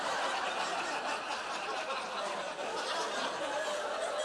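Studio audience laughing, a long unbroken wave of laughter after a punchline.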